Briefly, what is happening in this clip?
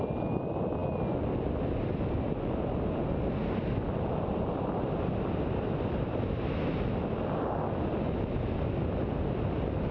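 Steady wind rushing over the microphone of a paraglider in flight.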